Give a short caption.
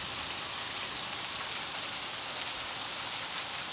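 Heavy rain falling steadily on paving and standing water in a summer thunderstorm.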